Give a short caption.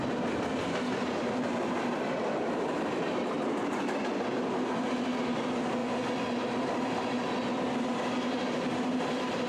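Diesel freight locomotive's air horn sounding two long chords.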